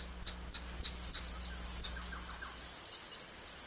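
Golden lion tamarin giving its territorial warning call: a rapid run of sharp, very high chirps, about four a second, stopping about one and a half seconds in, with one last chirp at two seconds. A faint steady high-pitched tone carries on after the calls.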